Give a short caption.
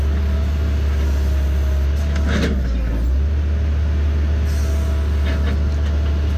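Diesel engine of a log-handling machine running loud and steady, heard from the operator's cab, with tones that shift up and down as the boom and grapple move a log. Several sharp knocks and clanks come through the running noise.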